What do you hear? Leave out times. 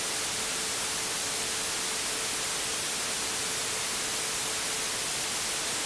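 Static hiss from a 1980s analogue television tuned with no antenna: a loud, steady hiss, brightest in the highs, with a faint steady tone underneath.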